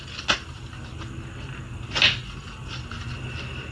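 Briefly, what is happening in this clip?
A new deck of oracle cards handled and worked apart, its stiff cards sticking together.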